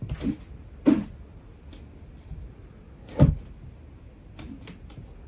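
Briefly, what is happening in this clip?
A series of irregular knocks and thuds in a quiet room.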